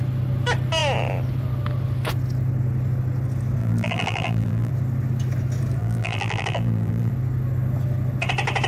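Tokay gecko calling: a series of short rasping rattles, each about half a second long, repeated roughly every two seconds over a steady low hum. A brief falling squeak comes about half a second in.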